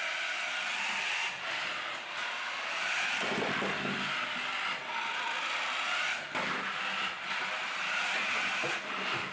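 Radio-controlled toy Porsche 918 Spyder whirring steadily as it drives across a hardwood floor: its small electric motor and gears, with the pitch wavering as it speeds up and slows. A few light knocks come in along the way.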